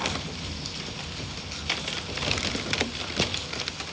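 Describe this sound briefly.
Close handling sounds: soft rustling with irregular light clicks and scratches as a hand strokes young gray squirrels and their claws shift on a cotton sleeve.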